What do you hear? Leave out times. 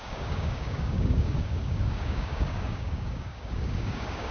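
A rushing noise like surf, with a low rumble beneath, swelling and easing a couple of times.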